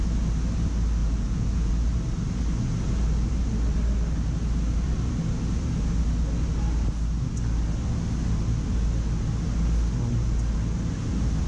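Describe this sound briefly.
Steady, loud background noise of a large indoor gym: a constant low rumble and hum under an even hiss, with indistinct voices.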